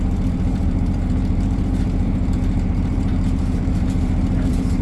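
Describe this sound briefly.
Diesel multiple unit running under power, its underfloor diesel engine giving a steady low drone inside the carriage.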